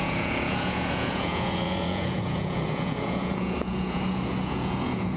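2018 KTM 790 Duke's parallel-twin engine running at low revs through its stock exhaust. Its note rises slightly about half a second in, then holds steady.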